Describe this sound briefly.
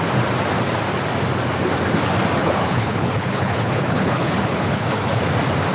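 Steady rush of water and wind with a low, even drone, heard aboard an inland cargo ship under way on the river.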